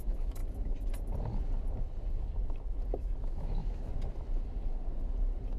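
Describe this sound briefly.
Four-wheel-drive vehicle's engine running at low speed over a rough, wet dirt track, its note rising and falling, with frequent rattles and knocks from the body and suspension over the bumps.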